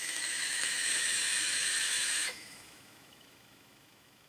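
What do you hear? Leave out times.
Puff on a sub-ohm vape tank with a 0.6-ohm stainless steel coil and its airflow fully open.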